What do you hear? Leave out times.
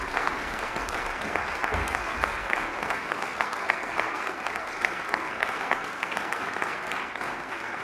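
Audience applauding.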